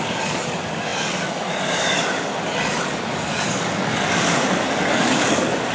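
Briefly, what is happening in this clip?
Loud, steady rumble of a freight train's double-stack container well cars rolling past, steel wheels on rail with repeated clacks as the wheel sets go by.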